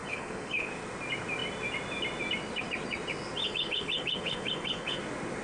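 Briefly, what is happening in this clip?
A small songbird singing: a string of short high chirps.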